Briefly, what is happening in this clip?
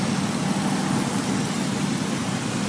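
Steady low background rumble with no distinct events, typical of outdoor ambience.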